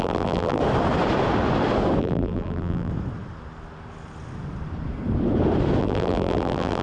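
Wind noise from air rushing over the camera's microphone during a tandem paraglider flight: loud at first, easing off about two and a half seconds in, then rising again about five and a half seconds in.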